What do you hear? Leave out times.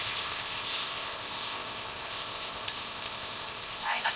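Meat sizzling on a charcoal kettle grill, a steady hiss.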